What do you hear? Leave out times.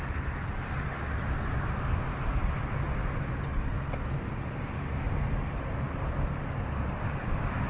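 ShinMaywa US-2 amphibian's four turboprop engines running, a loud steady drone of propellers and turbines.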